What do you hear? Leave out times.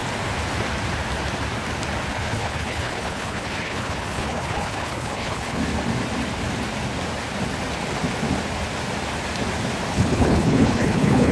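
Rain falling steadily.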